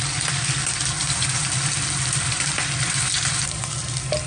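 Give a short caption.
Food frying in a pan: a steady sizzle with many small crackles and pops, over a constant low hum.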